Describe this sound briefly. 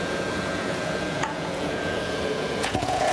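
Supercharged 50cc two-stroke engine being spun over with a power tool, turning without firing.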